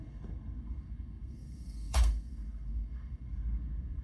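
Computer keyboard keystrokes: a few faint key taps, then one sharp, loud key press about two seconds in, as 'yes' is typed at a prompt and entered.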